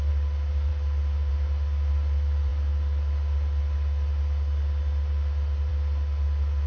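A steady low electrical hum with faint, higher steady tones above it, unchanging throughout, with no speech.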